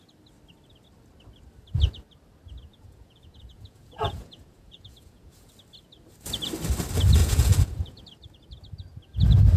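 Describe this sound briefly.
Chicks peeping in short runs of quick, high cheeps beside a brooding hen.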